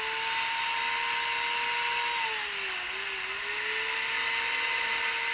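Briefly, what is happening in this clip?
Carving chainsaw running at high speed while cutting feather grooves into wood.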